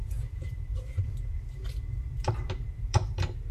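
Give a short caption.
Stand mixer's flat beater creaming butter and cream cheese into dough: a faint low motor hum with scattered light clicks and taps.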